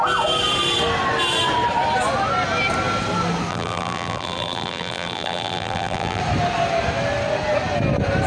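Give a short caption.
Several vehicle sirens sounding at once, overlapping wails that sweep up quickly and fall away slowly.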